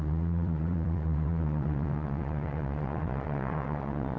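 Steady low hum of a distant motor, fading about three seconds in.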